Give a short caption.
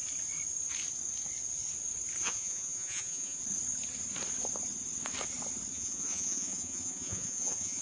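Steady high-pitched drone of night insects in the forest.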